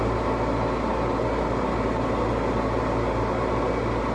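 Steady background hum with an even hiss, unchanging throughout, like a running machine.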